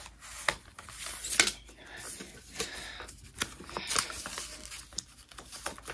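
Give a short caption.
Clear plastic pocket pages of a trading-card binder crinkling and rustling as cards are slid out of their sleeves: a run of short, irregular, faint crackles.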